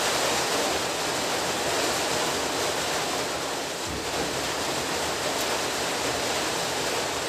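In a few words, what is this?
noise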